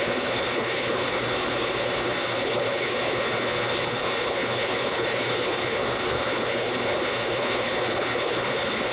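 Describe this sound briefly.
Steady whir and hum of a running machine, even and unchanging, with a few constant tones under a hiss of moving air.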